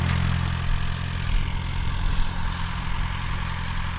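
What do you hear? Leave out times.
A vehicle engine idling, a steady low hum.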